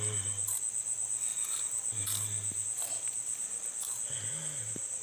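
Steady, high-pitched chirring of insects outdoors. A low hum comes and goes twice, and there are a few faint clicks.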